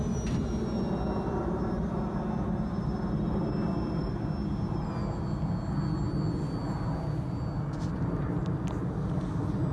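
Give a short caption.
Radio-controlled OV-10 Bronco model airplane flying overhead.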